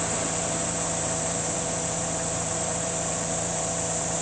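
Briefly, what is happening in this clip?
Steady high-pitched drone of cicadas in the trees.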